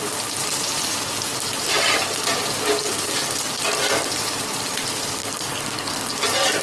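Food sizzling and crackling on a hot flat-top griddle, with a metal spatula scraping grease and scraps off the cooking surface into a metal bowl. The scrapes come out louder three times, about one and a half, three and a half and six and a half seconds in.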